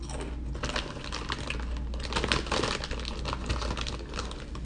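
Crunchy Cheetos being chewed close to the microphone: a rapid run of crisp crunches, followed near the end by the foil chip bag crinkling as a hand reaches in.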